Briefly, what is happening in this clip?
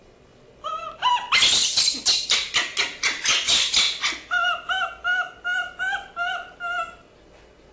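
Baby macaques calling.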